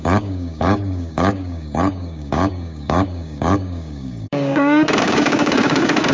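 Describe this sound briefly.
Mazda RX-7 rotary engine revved in eight quick, evenly spaced blips, each rising and falling in pitch, over a low steady idle.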